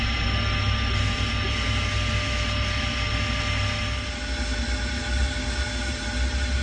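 Sandblast cabinet running: a steady hiss of compressed air through the blast gun over the whine and drone of the cabinet's motor. The hiss eases a little about four seconds in.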